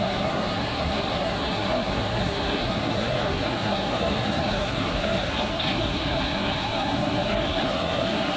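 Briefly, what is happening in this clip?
JCB 4DX backhoe loader's diesel engine running steadily while the backhoe arm and loader are worked. Faint whining tones come and go over the engine sound.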